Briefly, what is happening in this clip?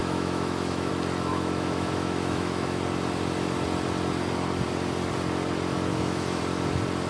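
Pressure washer's engine running steadily under the hiss of water spraying from the wand.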